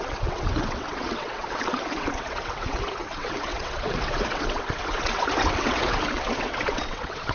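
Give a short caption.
A brook's water running steadily.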